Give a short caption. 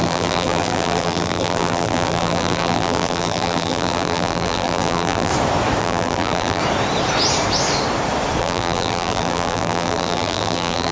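Steady outdoor background rumble with small birds chirping now and then: short high calls in several brief runs.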